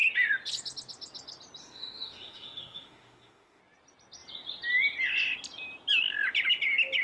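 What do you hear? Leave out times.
Male common blackbird singing: a run of phrases of quick rising and falling notes, several ending in very high, thin twitters.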